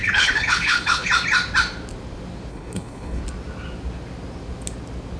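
Crimson rosella chattering: a rapid run of harsh notes, about seven a second, lasting about two seconds.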